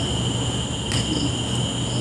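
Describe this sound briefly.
Insects chirping in short repeated bursts of two or three, over a steady high-pitched whine and a low hum, with a few faint clicks.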